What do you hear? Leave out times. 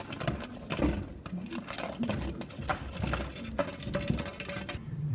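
Baked sweet potato strips being picked and popped off a wire-mesh air fryer basket. There is a dense run of small clicks and rattles of the pieces and fingers against the metal mesh.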